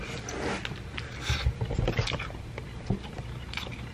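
Eating sounds: a barbecue rib being bitten into and chewed, heard as irregular short wet clicks and smacks.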